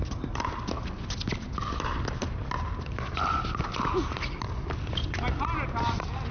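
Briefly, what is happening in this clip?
Pickleball rally.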